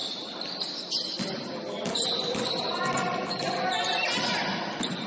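Basketball game play on a hardwood gym floor: the ball bouncing and sharp knocks, sneakers squeaking, and players' voices in an echoing hall. The loudest is a single sharp knock a little before the middle.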